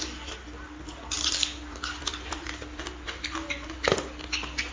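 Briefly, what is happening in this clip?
Small cooked crabs being pulled apart by hand and chewed: a run of sharp shell cracks and crunches, with chewing and mouth sounds.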